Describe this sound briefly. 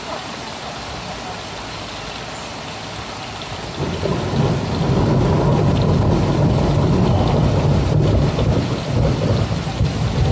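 Steady rain falling.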